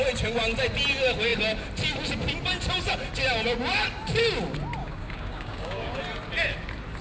Taipei, Taiwan - Anti-nuclear activities
台北市 (Taipei City), 中華民國